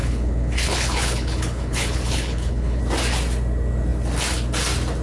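Plastic packaging bags rustling and crinkling in about five short bursts as large bagged RC crawler wheels and tyres are picked up and moved.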